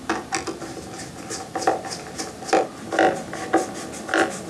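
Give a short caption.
Scattered sharp clicks and taps of a plastic surface-mounted light switch being assembled: a screwdriver fastening the switch insert into its box and the cover plate pressed into place.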